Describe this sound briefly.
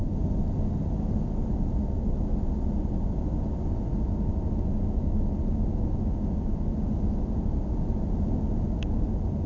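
Steady road and engine noise from a moving car.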